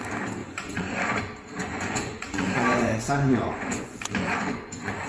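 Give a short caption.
People talking, with a few sharp metallic clicks from the smart manhole cover's lock handle as it is turned and raised.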